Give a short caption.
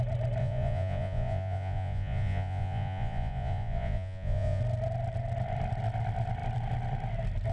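Go-kart engine heard onboard, its pitch rising and falling as the throttle opens out of corners and closes into them.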